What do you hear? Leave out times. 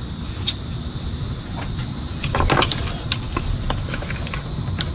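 Scattered metallic clinks and knocks from hands and tools working around the engine.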